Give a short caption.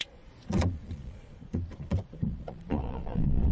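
Inside a car.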